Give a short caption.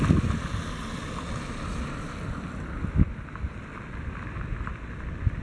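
Strong wind buffeting the camera microphone in irregular gusts.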